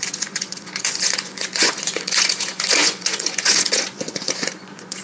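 Foil wrapper of a 2012 Bowman Platinum baseball card pack crinkling and tearing as it is ripped open by hand, in irregular bursts that stop about four and a half seconds in.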